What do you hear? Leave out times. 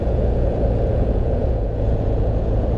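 Steady wind rush and low drone of a BMW GS Adventure motorcycle cruising at about 50 mph, with wind on the helmet-mounted microphone. The sound stays even throughout.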